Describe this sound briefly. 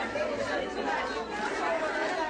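Crowd chatter: many people talking at once in a room, a steady babble of overlapping conversations with no single voice standing out.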